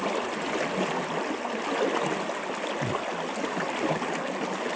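River water flowing and gurgling steadily close to the microphone.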